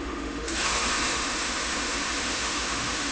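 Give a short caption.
Super Prolight 1000 CNC mill's spindle running while an end mill cuts the holding tabs off aluminium blocks under jog-wheel control.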